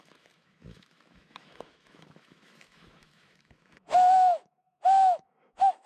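Four loud, harsh crow caws in quick succession, the last one the longest, each ending on a slight downward bend. Before them, faint crackling and rustling like footsteps in dry leaf litter.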